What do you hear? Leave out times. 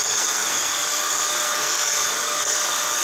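Electric motor of a homemade metal-forming machine running steadily with a high whine, spinning a wooden forming wheel while a copper leaf is pressed against it to shape it into a shallow dish.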